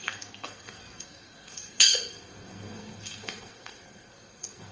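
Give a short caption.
Wet, soaked bread being tipped from a bowl into a glass blender jar.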